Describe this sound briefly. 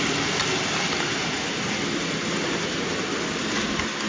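Model trains running on a layout: a faint steady hiss with a few light clicks scattered through it.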